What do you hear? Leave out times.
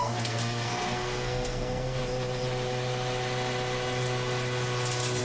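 In-car sound of a Honda Civic Type R BTCC touring car's turbocharged 2.0-litre four-cylinder running at a steady pitch in fourth gear, around 3,500 rpm.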